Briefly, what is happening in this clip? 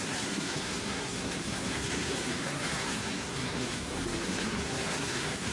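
HO-scale model freight train rolling past close by: a steady rattling clatter of the cars' small wheels over the rail joints and turnouts.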